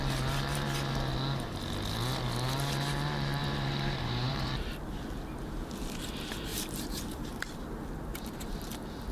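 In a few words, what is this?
knife cutting meat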